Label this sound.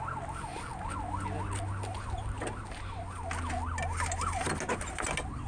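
siren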